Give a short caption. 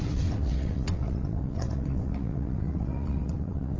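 Scattered, irregular light metallic clicks and ticks as pliers and a steel pin knock against a tow hook and its mounting bracket, over a low steady hum.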